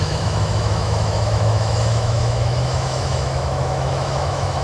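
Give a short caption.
Boeing 737-800's CFM56 jet engines on the landing rollout.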